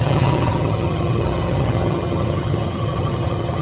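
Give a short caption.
JCB 3DX backhoe loader's diesel engine running, its pitch rising and falling as the machine works and drives.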